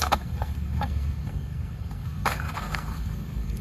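A red plastic plate scraping and knocking against a steel bowl a few times as boiled meat is scooped out, over a low steady rumble.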